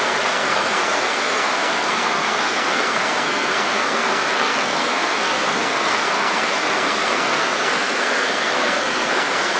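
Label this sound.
creek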